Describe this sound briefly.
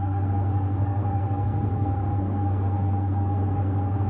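Cabin noise of a Diamond DA42 twin-engine aircraft in flight: the engines and propellers drone steadily, with a steady higher tone above the drone.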